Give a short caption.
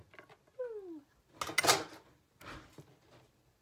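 Onion slices being tipped and pushed off a plastic cutting board into a baking dish.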